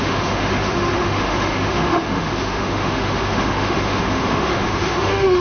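Steady hum of aquarium pumps, with air bubbling from airstones in the water.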